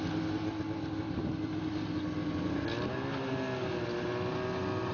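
Snowmobile engines running at low speed, a steady drone whose pitch rises briefly about three seconds in.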